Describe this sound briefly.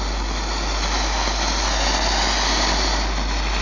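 Two small anar (flower-pot) firework fountains hissing as they spray sparks.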